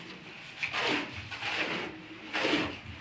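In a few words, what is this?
shovel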